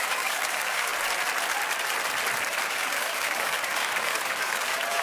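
Large audience clapping steadily.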